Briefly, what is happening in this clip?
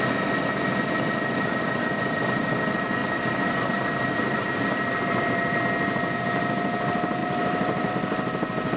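Helicopter turbine and rotor noise heard from inside the cabin, a loud steady drone with a high whine, during a low descent to land.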